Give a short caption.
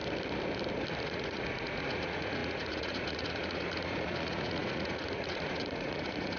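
Motorcycle engine running at road speed with heavy wind and road noise on a bike-mounted camera, the engine note rising and falling a little through the curves.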